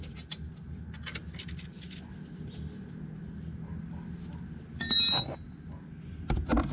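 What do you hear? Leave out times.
Wrench clinking and scraping on the primary chaincase drain plug of a 1971 Harley-Davidson Ironhead Sportster as it is loosened: a run of sharp metal clicks and clinks.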